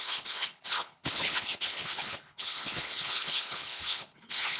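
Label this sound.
air blow gun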